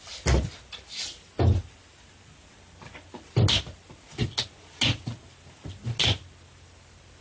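A kitten batting at a rubber flip-flop and dragging it across the floor and against a wooden door: about six short knocks and taps, irregularly spaced.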